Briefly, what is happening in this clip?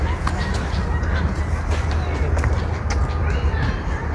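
Outdoor park ambience: a steady low rumble with faint scattered clicks, faint distant voices and an occasional bird chirp.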